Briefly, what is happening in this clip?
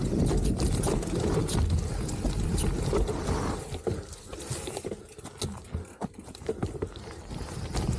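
A full-suspension mountain bike rolling fast down a dirt trail strewn with dry leaves: a low rumble of wind on the body-mounted camera and tyre noise, with many clicks and rattles from the bike jolting over roots and bumps.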